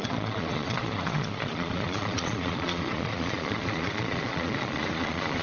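Diesel engine of a MAN fire truck running at low revs as the truck rolls slowly forward, a steady deep rumble with a few light clicks over it.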